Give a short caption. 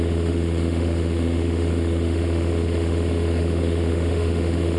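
Single-engine propeller aircraft's engine and propeller droning loud and steady in flight, holding constant power with no change in pitch.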